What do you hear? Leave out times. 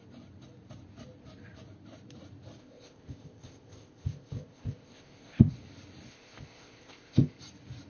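A small stiff brush scrubbing a cast-iron brake master cylinder and its piston parts: a fast, scratchy rubbing of bristles on metal.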